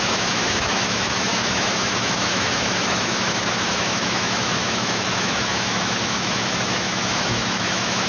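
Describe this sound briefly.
CNC laser cutter cutting sheet metal: a steady loud hiss from the cutting head and machine, with a low hum underneath.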